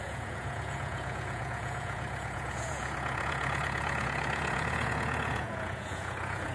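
Belarus MTZ tractor's diesel engine running steadily, growing louder about two and a half seconds in and dropping back a little before the end.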